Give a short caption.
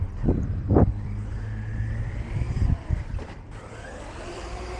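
Traxxas Sledge RC truggy driving on concrete.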